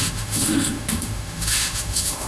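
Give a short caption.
A knife cutting through unpeeled peaches held over a stainless steel pot, with irregular soft taps and clicks as the blade and the falling chunks of fruit hit the pot.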